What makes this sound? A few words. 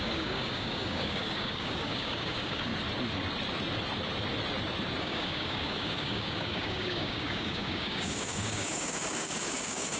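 stream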